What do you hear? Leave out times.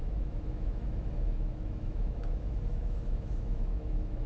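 Inside the cabin of a moving Ford: steady engine and road rumble with a low, even engine drone.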